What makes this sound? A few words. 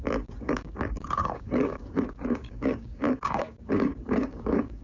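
chalk chewing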